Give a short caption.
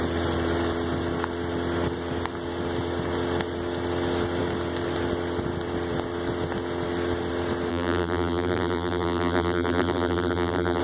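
Outboard motor of a following motor launch running steadily, with wind and rain noise over the microphone.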